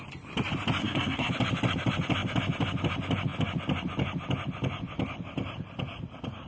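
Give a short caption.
Vertical single-cylinder model steam engine running, its exhaust puffing in quick, even beats as it works off the remaining steam in the boiler.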